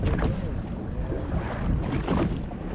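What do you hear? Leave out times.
Wind buffeting the microphone and choppy water splashing against a small fishing boat's hull, in irregular gusts and slaps.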